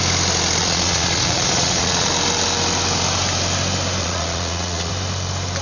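Fiat 480 tractor's diesel engine running steadily under load while it drags a rear levelling blade through loose soil. It eases off a little near the end.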